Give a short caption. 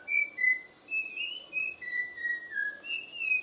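Caged canaries singing.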